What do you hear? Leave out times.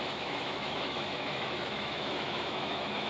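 John Deere 4020 tractor's six-cylinder engine running steadily under load, mixed with the drone of the 1408 rotary cutter (brush hog) mowing grass behind it.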